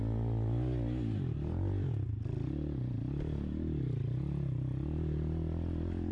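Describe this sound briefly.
Pit bike's small single-cylinder engine revving up and down over and over as it is ridden over rocky forest single-track.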